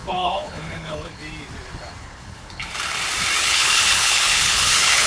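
A handheld power saw starts abruptly about two and a half seconds in and runs at a steady pitch: a hissing motor noise with a faint high whine, as branches are cut in a tree. Faint voices come before it.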